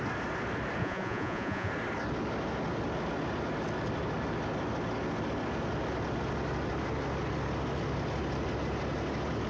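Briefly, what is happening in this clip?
Diesel engines of skid-steer loaders and semi trucks running loudly and steadily.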